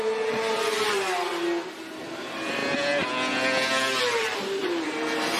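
Several racing sport motorcycles at high revs on the straight, their engines overlapping in a steady, loud drone. The pitch slides down about a second in and again about four and a half seconds in.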